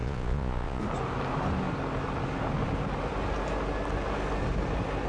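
Vehicle engine and road noise heard from inside the cab while driving slowly on a dirt track: a steady low engine hum under an even rumble of tyres and wind.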